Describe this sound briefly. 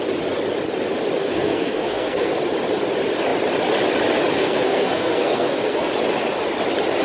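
Sea surf washing and breaking against rocks.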